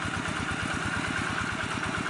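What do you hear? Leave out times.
Two-wheel hand tractor's single-cylinder diesel engine running steadily with a fast, even beat as it pulls cage wheels through the mud of a flooded rice paddy.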